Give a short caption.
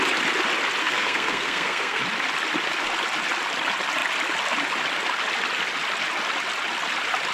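Muddy water running steadily across a dirt track, pouring out through a breach in a channel bank.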